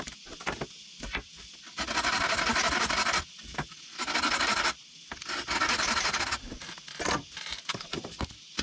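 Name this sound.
woodworking tool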